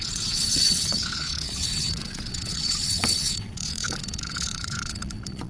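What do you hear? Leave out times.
Spinning reel being wound in against a hooked fish, its gears running with faint ticking, over a steady low rumble of wind on the microphone.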